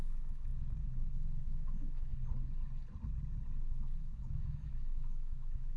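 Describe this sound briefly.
Low, steady rumble of a boat's twin Mercury outboard motors idling.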